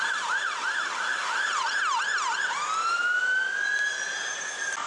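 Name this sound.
siren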